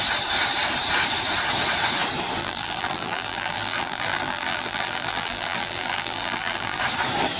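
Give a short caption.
Oxy-fuel torch flame hissing steadily while it heats a steel bolt to cherry red.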